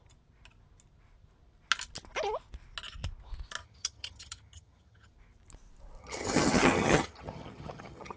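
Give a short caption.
Cold naengmyeon noodles being slurped in several long, loud slurps from a bowl held at the mouth, with chewing and crunching between the slurps.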